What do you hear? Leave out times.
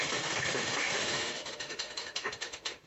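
Straight-stitch sewing machine running, a quick stream of needle clicks.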